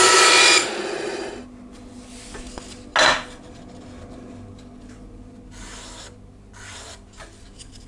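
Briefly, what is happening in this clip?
A tool working wood with a rasping, rubbing sound.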